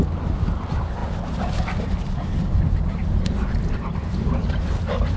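Two dogs, a black Labrador and a small shaggy terrier-type dog, play-fighting on grass, with short dog vocalizations several times over a steady low wind rumble on the microphone.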